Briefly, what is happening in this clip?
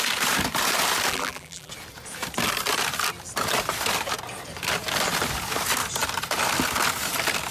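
Hands rummaging through a table of diecast toy cars: irregular bursts of rustling and clattering with sharp clicks as the cars and their packaging are shifted and handled.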